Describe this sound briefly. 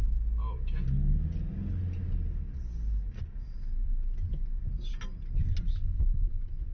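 Cabin sound of a 2008 Volkswagen Jetta's 2.0-litre four-cylinder turbodiesel driving slowly: a steady low rumble.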